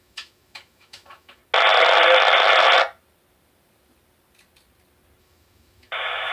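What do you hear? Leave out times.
Radio scanner playing back recorded transmissions.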